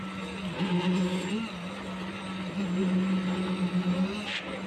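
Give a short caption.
Concrete poker vibrator running with a steady high hum that wavers as it is worked through the wet concrete.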